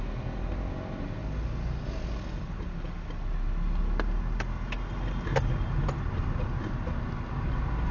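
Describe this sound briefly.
Car driving.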